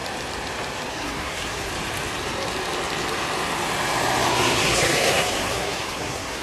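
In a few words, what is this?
rain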